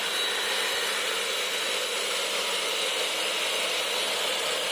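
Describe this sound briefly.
Makita M2300 compound miter saw's universal motor running at full speed with no load: a steady high whine with no cutting. This is a test run of the freshly reinstalled motor.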